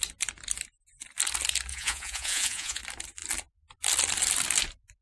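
Clear plastic packaging film crinkling and rustling as hands pull it open, in irregular bursts; the longest lasts about two seconds, with another about a second long near the end.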